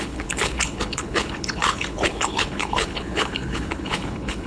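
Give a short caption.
Person chewing and biting food close to the microphone, a dense run of quick, crisp clicks and mouth sounds.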